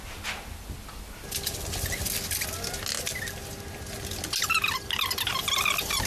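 Scattered knocks and clicks of movement as a wooden door is pushed open, with faint indistinct voices from about halfway through and a steady low hum.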